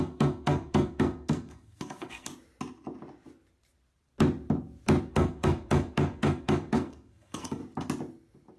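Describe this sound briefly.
Hammer blows on a screwdriver set in the notch of a corroded bathtub drain flange, driving it round to loosen the drain.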